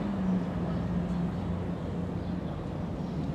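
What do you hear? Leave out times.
Steady road traffic noise with a low engine hum running throughout.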